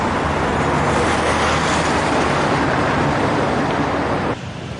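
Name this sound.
background noise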